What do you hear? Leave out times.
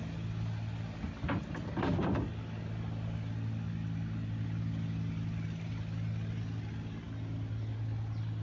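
Small boat's engine running steadily at an even pitch.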